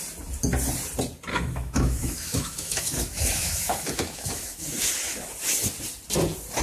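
Scattered knocks, clicks and rustling from a hand-held phone being handled and carried, with no steady sound beneath them.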